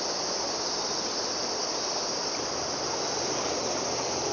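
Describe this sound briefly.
Steady rush of a wide river's current.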